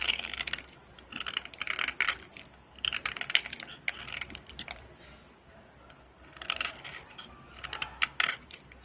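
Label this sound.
knife scraping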